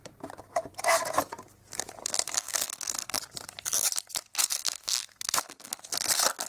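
A foil-wrapped My Little Pony trading card fun pack being torn open and crinkled by hand: a dense run of crackling, rustling tears that stops shortly before the end.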